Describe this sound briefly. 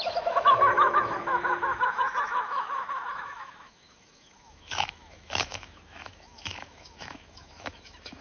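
Bird calls.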